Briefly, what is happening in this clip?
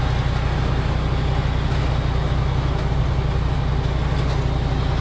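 Car carrier truck's engine running steadily to drive the hydraulics while a loading deck is raised on its hydraulic cylinders: an even, low hum.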